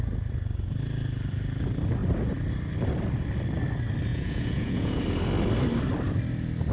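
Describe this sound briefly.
Kawasaki KLX300R dirt bike's single-cylinder four-stroke engine running under way, revving up and easing off several times as it is ridden.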